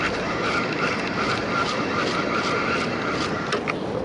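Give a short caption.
Fishing reel whining steadily as its handle is cranked to retrieve a lure.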